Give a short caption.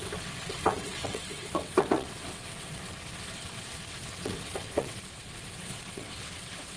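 Brownie and ice cream sizzling on a hot cast-iron sizzler plate.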